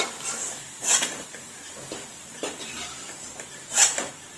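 Steel spatula scraping and clinking against a steel kadai and steel plate as fried pakoras are lifted out: a handful of separate short clinks and scrapes, the loudest about four seconds in.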